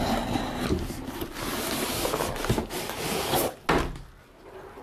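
A cardboard shipping box being opened: packing tape cut and torn with a blade, and cardboard flaps scraping and rustling. A single sharp thump comes near four seconds in, then it goes fairly quiet.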